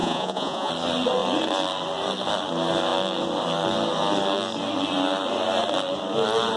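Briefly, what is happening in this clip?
Two motorcycle engines revving inside a steel-mesh globe of death, their pitch rising and falling over and over as the bikes loop around the sphere.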